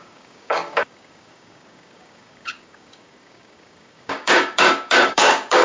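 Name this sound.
lathe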